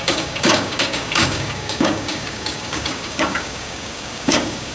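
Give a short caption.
Level-crossing bells striking in a rapid, even ticking while the barriers rise after a train has passed.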